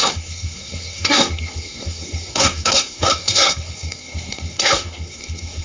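A metal spatula scraping and clinking irregularly against an aluminium kadai and a metal plate as fried potato and carrot cubes are scooped out, over a light sizzle of hot oil left in the pan.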